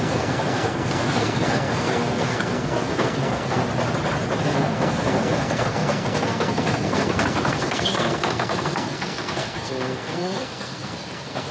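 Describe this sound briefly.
London Underground train pulling out of the platform, its wheels rumbling and clattering on the rails in the tunnel.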